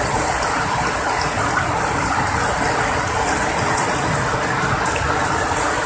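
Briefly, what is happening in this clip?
Steady heavy rain falling on a wet concrete yard, an even hiss with a few faint ticks of drops or small ice pellets.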